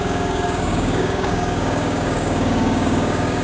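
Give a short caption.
Briggs gas engine of a KYMRON XH14 mini excavator running steadily while digging.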